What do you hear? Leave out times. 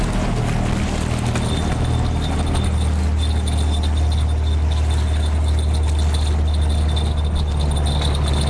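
A steady low engine drone.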